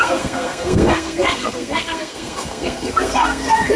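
A dog barking in short yips, loudest about a second in.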